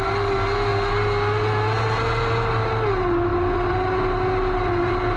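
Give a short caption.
The 600cc motorcycle engine of a wingless micro sprint car at racing speed, heard from the cockpit.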